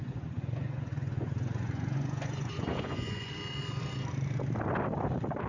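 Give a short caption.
Engine of the vehicle carrying the microphone running steadily with road noise, and gusts of wind buffet the microphone again and again.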